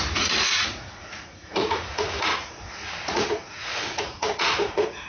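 Handling and disassembly noise on a wooden workbench: a brief scraping rustle at the start, then scattered clicks and knocks as screws are undone with a screwdriver and parts of a CNY embroidery machine's plastic housing are moved.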